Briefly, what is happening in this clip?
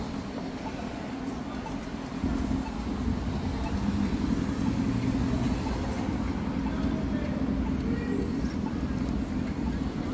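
Street traffic with a steady low engine hum and rumble.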